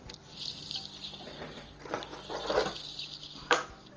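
Light rustling and small clicks from hands handling small parts, with one sharp click just before the end.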